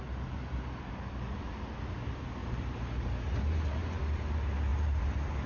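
Street traffic at a city junction: a steady low engine rumble from nearby vehicles, growing louder about halfway through.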